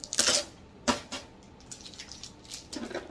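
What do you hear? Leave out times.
Blue shipping tape being peeled off the plastic case of an Epson XP-15000 printer: a run of short rasps, with small clicks and rustles from handling.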